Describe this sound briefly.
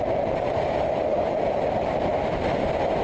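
Motorcycle riding at a steady speed: the engine running under steady wind and road noise on the onboard microphone.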